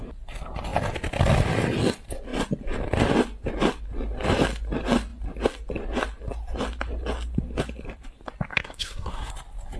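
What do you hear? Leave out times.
Crushed, crispy ice being bitten and chewed close to the microphone: a dense run of rapid, crisp crunches that carries on without a break.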